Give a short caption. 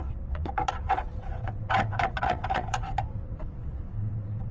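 Irregular sharp metal clicks, taps and scrapes of a hand tool working at an engine's metal coolant connecting pipe to pry it loose, over a low steady rumble.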